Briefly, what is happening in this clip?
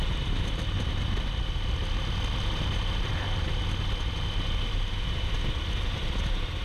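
2008 Yamaha Roadliner's air-cooled V-twin engine running steadily at cruising speed, a deep, even rumble under wind and road noise.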